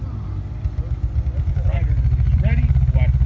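Wind buffeting the phone's microphone, an uneven low rumble throughout, with voices speaking a few words in the second half.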